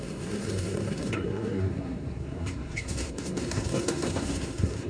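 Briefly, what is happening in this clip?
Arc (stick) welding on a steel truck chassis rail: two stretches of crackling hiss from the arc, over a steady hum, with a few sharp metallic clicks.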